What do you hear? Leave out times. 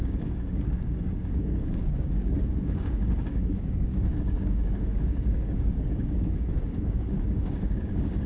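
Car engine and road noise heard from inside the cabin while driving, a steady low rumble with faint occasional knocks and rattles.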